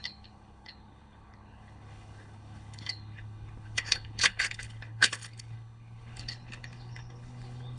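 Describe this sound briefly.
Aluminium ladder sections and metal fittings clinking and knocking together as a conservatory roof ladder is assembled, with bolts and brackets being fitted. The knocks come irregularly.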